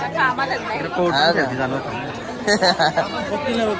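Several people talking and chattering at once, with no single clear voice.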